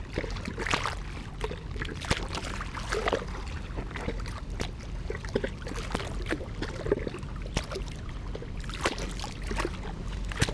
Plänterwald, Berlin, Germany - river Spree, lapping waves, concrete wall, wind
Sonopoetic paths Berlin